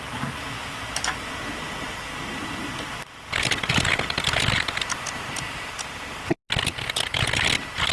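Typing on a computer keyboard: rapid key clicks that begin about three seconds in, pause briefly, then go on, with one sharp louder click just before the pause ends.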